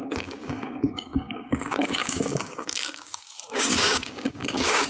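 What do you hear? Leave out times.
Close-miked eating sounds: chewing and crunching of a soft mousse cake and a piece of baked pizza crust.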